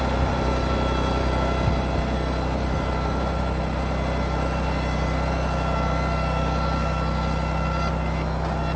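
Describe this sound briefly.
Woodland Mills portable bandsaw mill running, its Kohler gas engine steady while the band blade cuts poplar boards to width.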